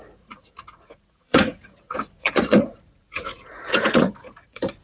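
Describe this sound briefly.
Irregular clicks and knocks of hands fitting plastic parts back around the battery tray in a car engine bay.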